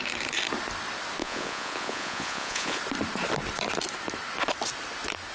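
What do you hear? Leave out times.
Steady fan hiss of the space station cabin's ventilation, broken by irregular bursts of crackling and sharp clicks that come and go in clusters.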